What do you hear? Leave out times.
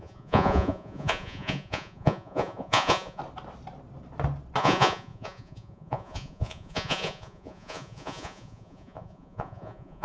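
Hands unwrapping and opening an Upper Deck The Cup hockey card tin: irregular clicks, clacks and rustles of the packaging and the metal tin and its lid.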